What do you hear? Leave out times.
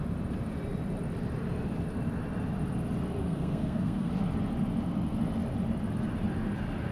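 Airbus A321's jet engines heard from a distance as it moves along the runway: a steady low rumble with a faint high whine.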